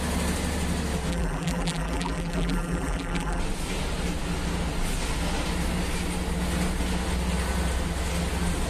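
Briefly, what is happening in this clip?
Ikarbus IK-103 city bus running, heard inside the passenger cabin: a steady diesel engine drone with road noise and interior rattles.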